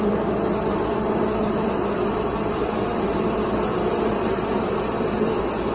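Many honeybees buzzing at a hive entrance, a steady, unbroken hum.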